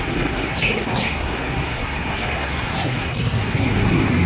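Small birds chirping in the open garden: two quick falling chirps about a second in and a short high note a little past three seconds, over faint background voices.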